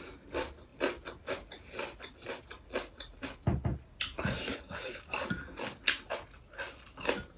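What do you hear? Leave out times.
Close-up chewing and lip-smacking of a person eating rice and greens by hand: wet mouth clicks in quick, irregular runs with a few short pauses.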